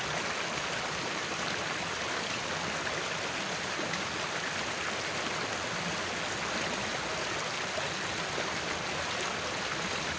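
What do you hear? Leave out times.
Water in a small ditch flowing steadily over a shallow bed: a constant rush with no breaks.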